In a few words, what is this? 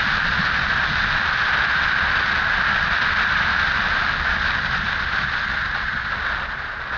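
motorcycle wind noise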